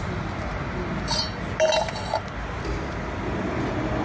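Pieces of steel clinking and knocking together: a few sharp, ringing metallic strikes about two seconds in, over steady workshop background noise.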